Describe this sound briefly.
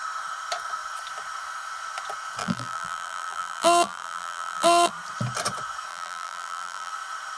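Steady background hiss with a constant high-pitched whine, under scattered soft clicks and taps from soldering and handling a bare circuit board.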